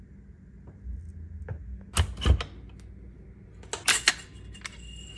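Metal clicks and clacks of a Q Honey Badger rifle being taken apart by hand, the upper and lower receivers coming apart: two sharp clacks about one and a half seconds in, a quick cluster of clicks around four seconds, and a brief ringing scrape near the end.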